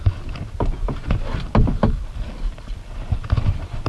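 Irregular knocks and bumps on a small plastic boat's hull as the people aboard shift about, over a steady low rumble.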